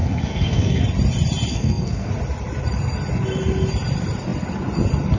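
Street traffic noise: a steady low rumble, with several short spells of a thin high-pitched squeal.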